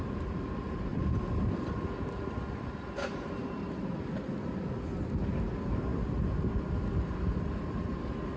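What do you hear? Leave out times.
Steady low rumble of heavy construction machinery, diesel engines of the cranes and rigs running.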